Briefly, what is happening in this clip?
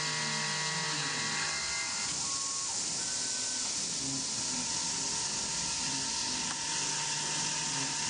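Tormach PCNC 1100 CNC mill cutting a metal part under flood coolant: steady whining spindle and drive tones over a hiss of coolant spray.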